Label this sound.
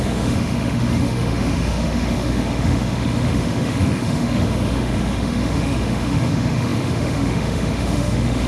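background noise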